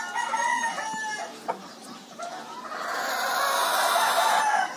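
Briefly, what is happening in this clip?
Yellow-legged hatch × sweater gamefowl calling over and over.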